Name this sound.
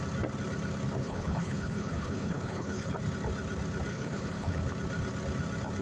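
diesel engine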